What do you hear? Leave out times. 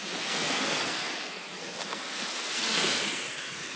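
Small waves breaking and washing up on a sandy shore.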